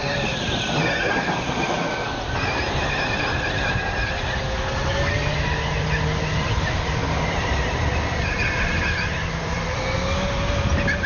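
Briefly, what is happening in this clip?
Racing kart at speed, heard from the driver's seat: its motor note climbs and falls again and again through the corners, with the tyres squealing.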